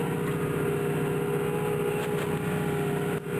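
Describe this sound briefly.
Tractor engine running steadily under load while pulling a plough through a stubble field.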